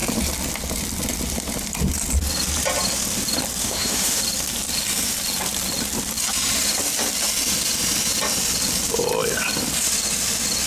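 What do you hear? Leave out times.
Whole porgies sizzling on a charcoal grill over open flames, with a steady hiss and fine crackles.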